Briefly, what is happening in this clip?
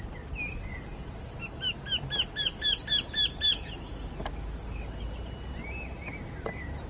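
Eagle calling.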